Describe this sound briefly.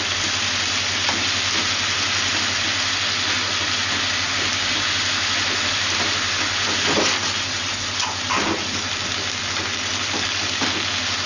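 Stir-fry of vegetables and pork sizzling in a hot frying pan, a steady hiss.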